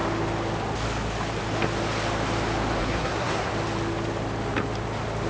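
Sea water rushing and splashing behind the stern of a sailing yacht under way, churned up by a hooked sailfish thrashing at the surface, with a steady hum. Two short sharp ticks sound, about one and a half seconds in and near the end.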